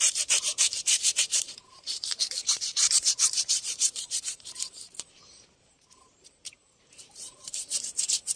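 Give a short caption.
A knife blade scraping the scales off a whole fish, a large catla for most of it, in fast, even, back-and-forth strokes. The scraping comes in several runs with short pauses between.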